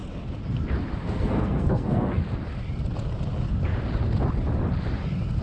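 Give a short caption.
Wind buffeting the camera microphone over the steady hiss of skis sliding on groomed snow while towed up a drag lift, with a few faint brief high squeaks.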